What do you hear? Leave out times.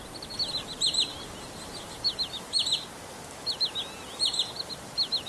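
Wood sandpiper calls and flight calls. First come five evenly spaced mid-pitched call notes.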